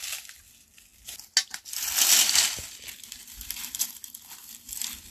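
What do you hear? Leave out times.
Dry branches and twigs crackling and snapping as they are handled and pulled.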